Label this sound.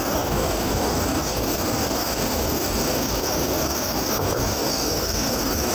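stream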